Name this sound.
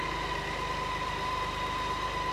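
motorcycle engine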